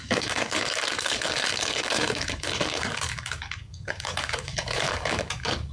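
A Topps baseball card fat pack's wrapper being ripped open and crinkled: dense crackling for about three seconds, then a few scattered crinkles.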